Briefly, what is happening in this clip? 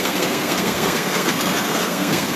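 Model trains running on metal track.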